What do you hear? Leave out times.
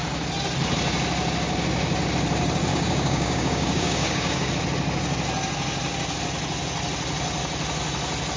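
Home-built bandsaw mill running steadily as its blade saws lengthwise through a short teak log, with the drive engine's constant drone underneath.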